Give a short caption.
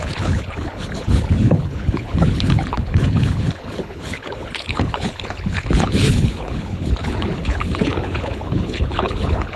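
Kayak paddle strokes splashing in calm water, in irregular, uneven splashes, with wind rumbling on the microphone.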